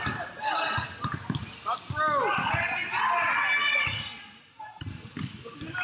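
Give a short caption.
Basketball being dribbled and bouncing on a hardwood gym floor, with sneakers squeaking and players and spectators shouting, all echoing in a large gym.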